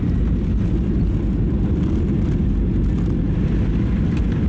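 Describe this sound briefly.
Jet airliner cabin noise through landing.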